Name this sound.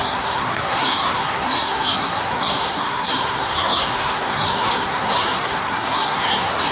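bird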